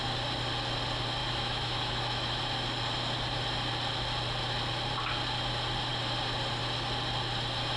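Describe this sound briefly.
Steady electrical hum and hiss of room tone.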